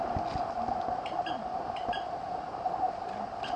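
A steady hum, with a few short, faint high chirps about one, two and three and a half seconds in.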